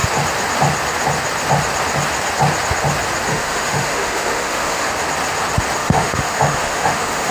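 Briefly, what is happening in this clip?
Steady high insect trill over a background hiss.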